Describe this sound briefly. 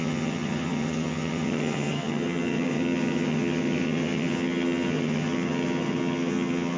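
Farm tractor engine running steadily.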